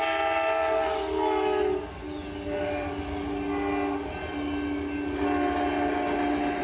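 Amtrak diesel locomotive's horn sounding a chord as it passes at speed, the chord dropping in pitch about one and a half seconds in as the locomotive goes by. The horn then carries on at the lower pitch over the rumble of the passing passenger cars.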